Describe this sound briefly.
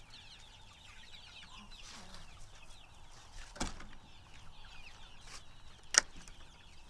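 A flock of young laying pullets cheeping and peeping in a brooder, a dense, continuous chatter of short high chirps.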